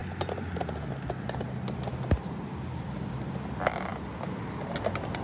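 Humane live-catch mousetrap being handled and worked at because its door won't open: scattered short clicks and rattles, with one sharp knock about two seconds in. A low steady hum runs underneath.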